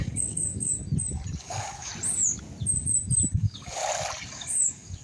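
Small birds chirping with high, thin calls, several in quick runs of three, over faint low wind noise on the microphone that picks up again near the end.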